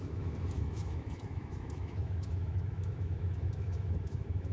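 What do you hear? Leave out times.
Diesel locomotive idling at a standstill: a steady low engine rumble.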